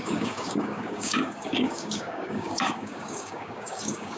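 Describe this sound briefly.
Hands squeezing and pressing a thick leafy batter on a steel plate, with soft squelches and a few light knocks against the plate.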